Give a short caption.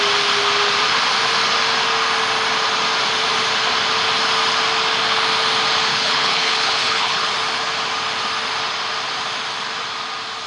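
Airbus A321neo's two turbofan engines running at taxi power: a steady whine over a hiss.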